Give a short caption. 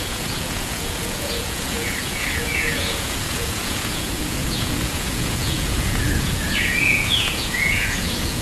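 Steady rain falling.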